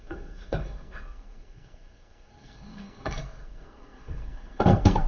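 Light clicks and small knocks of hand-tool work on an outboard propeller, a wooden 2x4 held against the blades while the prop nut is tightened, then a louder clatter of wooden knocks near the end as the board is lifted off and put down.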